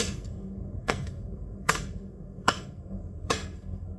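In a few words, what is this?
hoe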